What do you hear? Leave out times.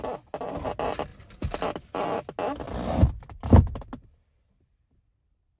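Irregular rustling and scraping of things being handled.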